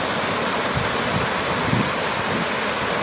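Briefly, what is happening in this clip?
Water spilling over a low river weir: a steady, even rush of falling water.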